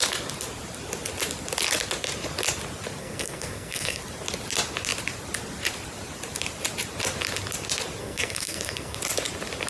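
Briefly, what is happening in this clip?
Foil booster pack wrapper crinkling and tearing in irregular bursts as it is worked open by hand.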